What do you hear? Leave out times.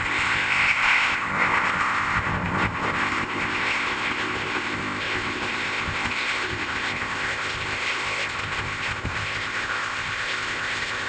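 Freefall wind rushing over the microphone of a camera worn by a skydiver: a loud, steady roar of air noise.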